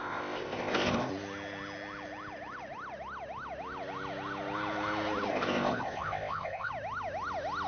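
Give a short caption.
Police car siren in a fast yelp, its pitch sweeping rapidly up and down over a steady drone.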